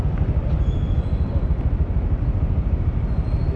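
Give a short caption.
Honda MSX 125 motorcycle on the move in traffic: its small single-cylinder four-stroke engine and road noise under a heavy, steady rumble of wind on the microphone.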